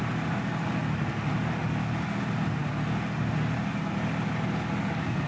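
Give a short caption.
Sonalika DI-50 RX Supreme tractor's diesel engine running steadily, heard from the driver's seat.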